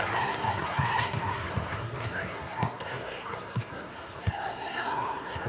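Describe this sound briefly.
A basketball being dribbled on a hardwood court: uneven low bounces under a background of arena crowd and players' voices.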